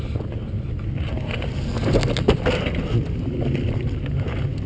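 Mountain bike descending a loose rocky trail, heard from a helmet camera: tyres crunching over rock and the bike rattling, over low wind rumble on the microphone. A cluster of sharper knocks comes about two seconds in.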